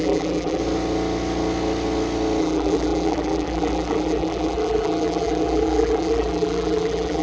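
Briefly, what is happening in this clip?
KTM RC16 MotoGP bike's V4 racing engine, in GasGas livery, running steadily on warm-up, holding an even pitch without revving.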